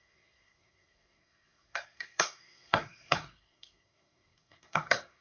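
A series of sharp clicks and knocks, about five in the middle and two close together near the end, each with a brief ring: hard make-up cases and tools being handled and set down, between applying setting powder and picking up a highlighter.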